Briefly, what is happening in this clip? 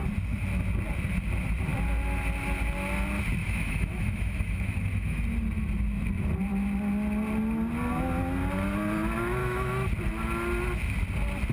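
Turbocharged three-rotor rotary engine of a race car, heard onboard at full race pace.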